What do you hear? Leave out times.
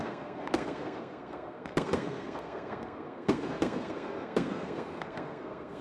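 Professional fireworks display.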